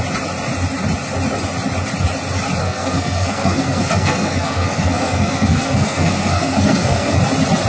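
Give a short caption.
Yanmar crawler combine harvester running steadily while harvesting corn: its engine and machinery make an even, continuous noise.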